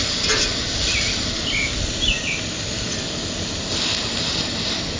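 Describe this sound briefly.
A beef burger patty sizzling on a hot griddle over a propane camp stove.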